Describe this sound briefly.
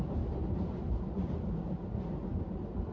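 R62A subway train running through the tunnel, heard from on board: a steady heavy rumble with wheel clatter.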